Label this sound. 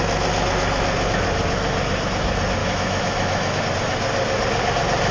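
engine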